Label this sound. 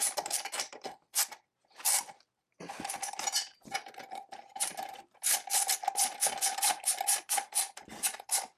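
hand tools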